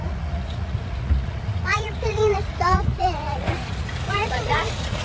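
Young children's voices chattering in short high-pitched bursts over a steady low rumble.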